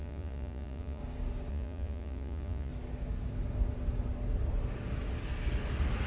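Automatic gantry car wash heard from inside the car's cabin: a low rumble from the machine while water jets spray against the windshield. A faint steady hum stops about four and a half seconds in, and the hiss of the spray grows louder near the end.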